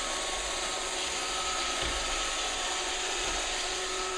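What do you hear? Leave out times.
Roomba robot vacuum cleaner running steadily: an even whirring hiss with a thin motor whine that comes and goes.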